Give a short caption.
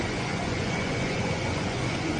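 Passenger train running.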